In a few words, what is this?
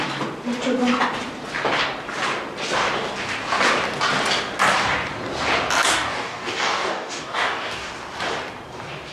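footsteps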